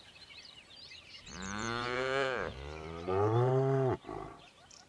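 A cow mooing twice: two long moos of about a second each, the first falling in pitch at its end, the second louder and cutting off suddenly. Birds chirp faintly behind.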